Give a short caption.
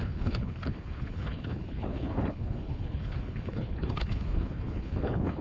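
Wind buffeting the microphone and bicycle tyres rolling over a dirt singletrack on a mountain-bike descent, with short clicks and rattles from the bike over bumps.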